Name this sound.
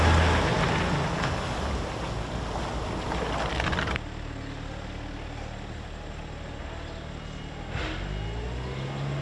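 truck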